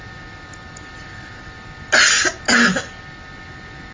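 A woman coughing twice in quick succession, about two seconds in.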